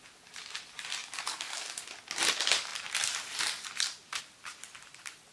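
Sheet of clear cellophane (crystal film) crinkling as it is folded around a greeting card and its envelope. The crackles come in irregular bursts and are loudest in the middle.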